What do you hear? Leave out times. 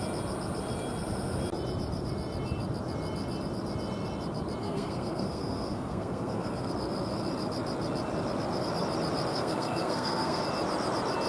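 Outdoor ambience with insects chirping in steady pulsing trills at two high pitches.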